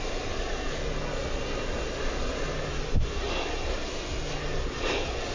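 Handheld hair dryer blowing steadily into hair held on a round brush, a faint high whine over the rush of air. A single sharp knock comes a little over halfway through.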